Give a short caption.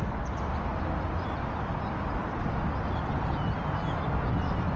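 Steady outdoor background noise with small birds chirping briefly and sparsely over it.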